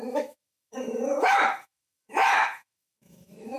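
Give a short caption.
Chihuahua growling and barking at a stuffed toy horse in about five short bouts, each a growl that breaks into a sharp, high bark. It is wary, fearful barking at an object the dog is scared of.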